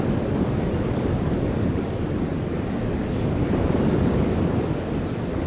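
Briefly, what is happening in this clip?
Small sea waves washing onto a sandy beach.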